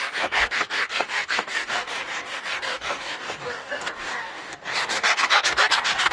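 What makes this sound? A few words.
shoe polishing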